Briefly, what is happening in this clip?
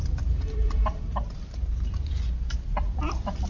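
Birds calling with short clucking and squawking notes.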